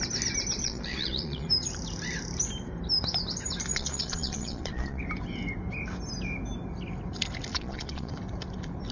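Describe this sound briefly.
Small songbirds chirping and singing, with two spells of rapid high trills, over a steady low background rumble.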